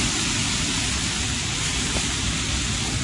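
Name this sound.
sizzling food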